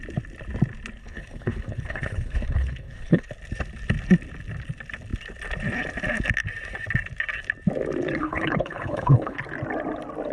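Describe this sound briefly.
Underwater sound picked up by the diver's camera: water movement with scattered sharp clicks and knocks and a faint steady hum.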